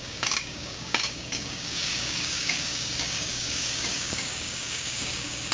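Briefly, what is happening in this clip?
Oil sizzling in a kadai as a spatula stirs and scrapes through frying spice paste and potato slices, with a scattering of sharp taps of the spatula against the pan.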